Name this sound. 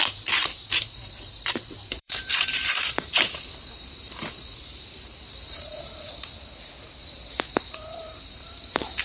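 rustling vegetation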